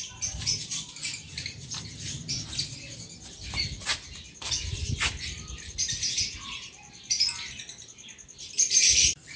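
Small birds chirping in short, high calls scattered through the clip, busiest near the end. Under them is an uneven low rumble and some clicks from the phone being handled as it moves.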